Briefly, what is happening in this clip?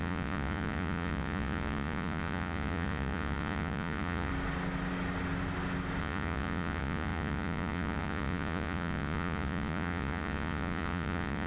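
A single-engine Cessna's piston engine and propeller in steady cruise flight: an even, unchanging drone with a constant low hum over a rushing noise.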